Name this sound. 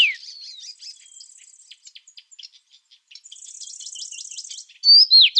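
bird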